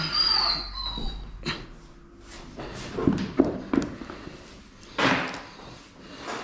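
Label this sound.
dog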